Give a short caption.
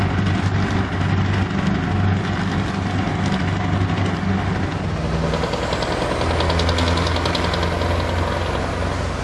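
Scania R500 V8 diesel with an open exhaust pipe, heard from inside the cab while the truck drives at steady speed: a deep, steady engine drone.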